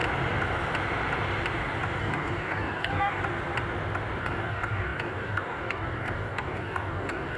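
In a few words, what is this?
background noise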